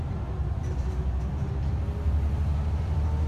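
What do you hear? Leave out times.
Scania L94UB bus's rear-mounted 9-litre five-cylinder diesel and drivetrain, heard from inside the saloon as the bus drives along.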